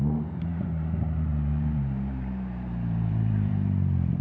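Hyundai Genesis Coupe 2.0T's turbocharged four-cylinder, fitted with a Garrett GTX3076 turbo and an Exceladyne cat-back exhaust, running loud as the car drives past close by. A deep exhaust note holds at much the same pitch, then cuts off suddenly near the end.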